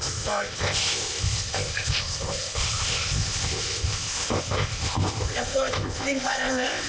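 Marinated pork belly frying in olive oil in a pan: a steady loud sizzle that starts abruptly right at the beginning, with the food stirred and a few sharp utensil scrapes against the pan.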